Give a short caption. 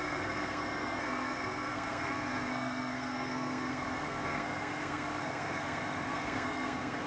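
Front-loading washing machine running with its drum turning: a steady motor hum with a few constant tones over a dense mechanical whir.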